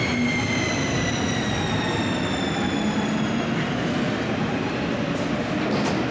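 Helsinki metro train slowing to a stop at the platform: its electric motors whine in several falling tones that fade out about three and a half seconds in, over a steady rumble. Two loud clunks near the end as the doors open.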